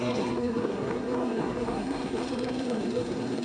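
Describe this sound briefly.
Drill press running steadily with a humming motor tone, its bit cutting screw holes into a small wooden brace in several short passes.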